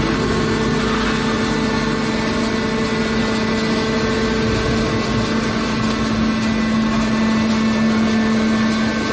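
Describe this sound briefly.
Hydraulic power unit of a scrap metal baler running: an electric motor and hydraulic pump giving a steady droning hum whose pitch shifts slightly a few times.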